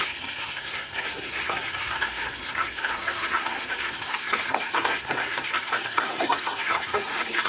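Breaded chicken cordon bleu deep-frying in a small saucepan of hot oil: a steady sizzle full of small crackles and pops.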